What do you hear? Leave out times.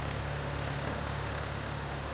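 Racing bangka's engine running flat out as the boat speeds by close to shore.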